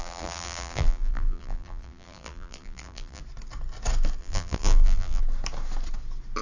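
Knife blade slitting the plastic packing tape on a cardboard case: a run of small scratchy clicks and crackles, with a sharper click about four and a half seconds in.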